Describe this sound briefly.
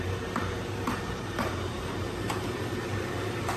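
Several robot vacuums running steadily on a tile floor strewn with water beads.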